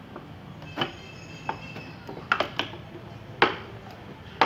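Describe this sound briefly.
Thin clear plastic bottle clicking and crackling as it is handled and poked with a heated screwdriver tip.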